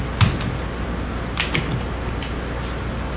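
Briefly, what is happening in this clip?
Ratcheting torque wrench tightening the bolts of a hydraulic control valve body to about 30 ft-lb: short bursts of ratchet clicking between single sharp clicks of the wrench and metal parts.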